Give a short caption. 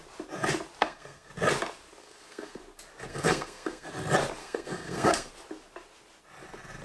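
Svante Djärv drawknife shaving a green maple spoon blank held in a shavehorse.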